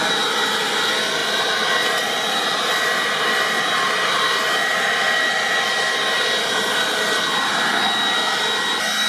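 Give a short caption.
Ozito 18V cordless leaf blower running steadily at full speed: a rushing of air with a high, even electric-fan whine, the tone wavering a little as it goes.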